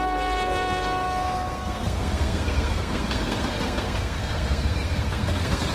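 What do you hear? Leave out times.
Norfolk Southern freight train passing close by.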